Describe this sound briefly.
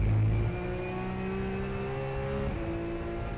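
Porsche 911 GT3 Cup race car's flat-six engine heard from the cockpit at high revs, rising in pitch under full acceleration.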